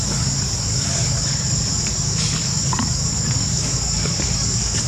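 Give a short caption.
Steady high-pitched insect chorus droning without a break, over a low steady rumble, with a few faint clicks.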